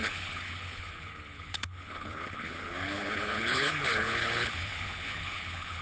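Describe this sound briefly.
KTM dirt bike engine heard from the rider's helmet camera, revving up and dropping back again and again as the rider accelerates and shifts along the trail, with wind rushing over the microphone.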